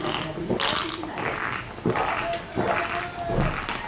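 A man gulping and swallowing a soft drink from an aluminium can, several soft separate gulps in a row.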